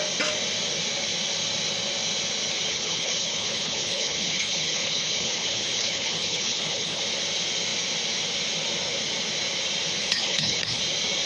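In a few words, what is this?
spoon and pan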